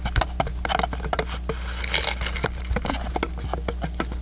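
Handling noise: irregular light clicks and taps as a kaleidoscope mirror assembly and the objects in front of it are held and moved about, over a steady low hum.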